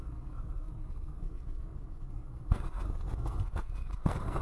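Steady engine and road rumble inside a moving car, then the sudden bang of a collision a little over halfway through. Clattering and a second bang follow as the car is knocked off the road.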